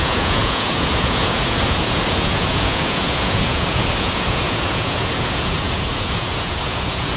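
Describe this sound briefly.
Rushing mountain torrent.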